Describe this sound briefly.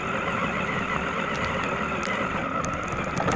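Electric RC car's motor and gear drivetrain whining steadily as it drives over snow, heard from on board, with scattered clicks and knocks from bumps.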